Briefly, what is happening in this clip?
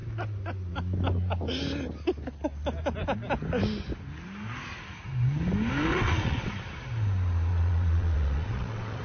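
Nissan GT-R's twin-turbo V6 revving hard several times between stretches of steady running.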